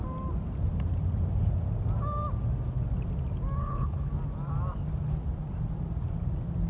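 Geese honking, about four short calls spread over several seconds, over a steady low rumble.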